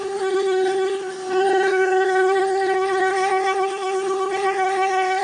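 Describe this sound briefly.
Router in a router table running with a steady high whine, cutting a round-over on the edges of a cherry guitar body. Its level rises and falls a little as the wood is fed past the bit.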